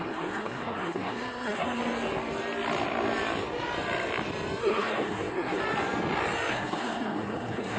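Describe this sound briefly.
Raptor 90 radio-controlled model helicopter in flight: its nitro glow engine and rotor whine, the pitch wavering up and down as it manoeuvres.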